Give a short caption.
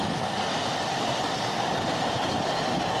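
Coaches of an Indian Railways express train passing at speed: the steady rumble and rattle of wheels on rail.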